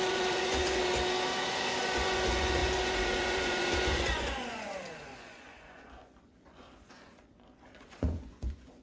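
Electric hand mixer whirring steadily with its beaters in thick brownie batter in a glass bowl. About four seconds in it is switched off and its whine falls in pitch as the motor winds down, and near the end come a couple of sharp knocks.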